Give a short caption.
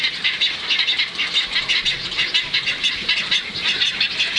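Steady outdoor nature ambience: a dense chorus of animal calls, pulsing rapidly and without a break.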